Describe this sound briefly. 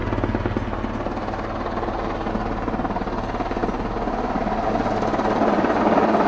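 Swiss Army Super Puma twin-turbine military helicopter flying past.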